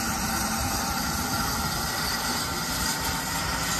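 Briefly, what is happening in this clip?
GWR 4575-class small prairie tank steam locomotive 5553 hissing steam while moving slowly alongside the platform.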